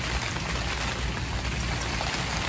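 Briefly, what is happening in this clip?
Strong, gale-force wind blowing against a fishing bivvy, with a steady low rumble of wind on the microphone and the hiss of rain on the tent fabric.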